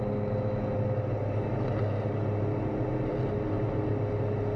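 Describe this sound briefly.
Foxbat A22LS light aircraft's Rotax 912 engine and propeller running steadily in flight, a loud, even drone heard from inside the cockpit.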